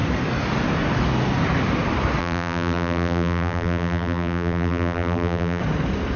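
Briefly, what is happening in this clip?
Airbus A319-132's IAE V2500 turbofan engines heard overhead as a steady low rumble of jet noise that fades a little as the plane flies away.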